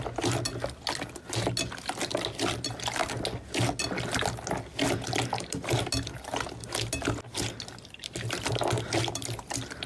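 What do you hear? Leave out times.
Thick, glossy slime squeezed and kneaded by hand, giving a dense run of wet squelches and crackling pops from trapped air.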